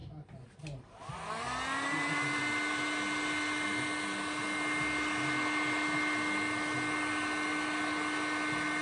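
Electric hot-air blower switched on about half a second in: its motor whine rises as it spins up, then holds a steady pitch over an even rush of air. It is drying the wet-sanded marble surface.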